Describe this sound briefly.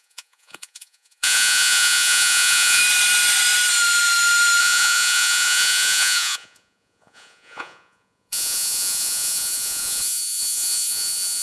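Metalworking power tools in quick succession. First come short bursts that each rise and fall in pitch.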